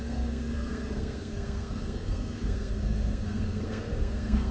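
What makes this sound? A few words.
ride car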